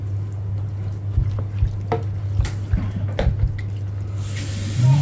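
Diced beef stirred and scraped with a wooden spatula in a pan of its own watery juices: scattered light knocks and wet bubbling, with a steady sizzling hiss setting in about four seconds in.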